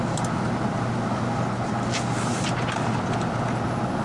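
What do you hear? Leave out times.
Steady low machine hum with a scattered series of light clicks and taps, typical of keys and a laptop being worked.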